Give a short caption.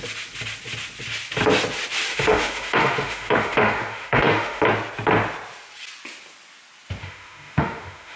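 Kitchen tap running into a sink while a sponge is rinsed.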